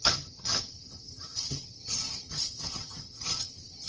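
Kitchen knife cutting down through the center of a whole pineapple on a plastic cutting board: irregular crunching as the blade works through the fibrous flesh and rind, with a sharp knock about a quarter second in.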